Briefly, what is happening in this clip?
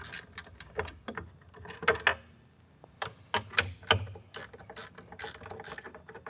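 Ratchet wrench clicking as it loosens the half-inch bolts holding a can seamer's can guide, in quick runs of sharp clicks with metal clinks.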